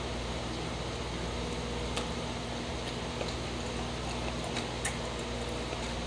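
Eating chicken wings by hand: a few short, sharp clicks and smacks from chewing and picking the wings out of a foil-lined tray, the loudest near the middle and the end, over a steady background hiss.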